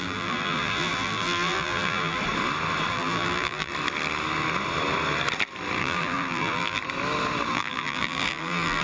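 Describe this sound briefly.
Motocross bikes launching from the starting gate and racing, heard from a camera on one of the bikes. Its own engine dominates at full throttle, the note rising and falling as the rider shifts.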